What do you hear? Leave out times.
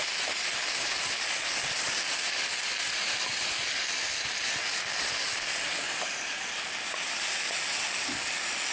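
Diced chicken sizzling in a frying pan over a wood-burning camp stove, stirred with a wooden spatula.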